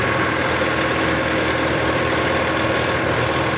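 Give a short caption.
Steady engine noise from ground handling of a helicopter.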